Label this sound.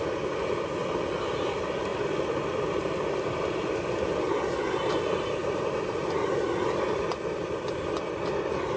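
wok burner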